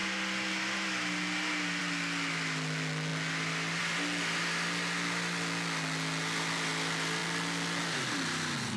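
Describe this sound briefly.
Modified pulling tractor engine at full power dragging a weight-transfer sled. The note holds nearly steady and dips slightly as the load builds.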